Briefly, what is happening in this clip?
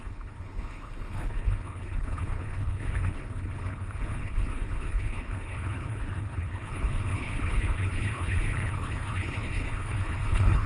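Mountain bike descending rocky, loose singletrack, heard from an action camera: wind buffeting the microphone over a low rumble, with tyres crunching on stones and the bike rattling over bumps.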